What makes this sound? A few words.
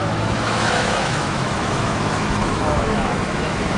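road traffic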